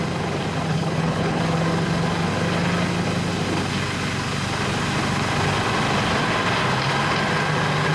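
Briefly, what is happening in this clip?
Steady street traffic noise from motor vehicles running, a continuous low rumble.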